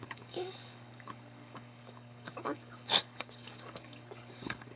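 Dogs chewing chicken tender treats: scattered small crunches and clicks of teeth on the treats, with a sharper snap about three seconds in.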